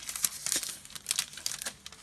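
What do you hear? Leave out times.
HP LaserJet Pro M203dn laser printer mechanism clicking and rattling in quick, irregular bursts, the fault noise of a printer that cannot print.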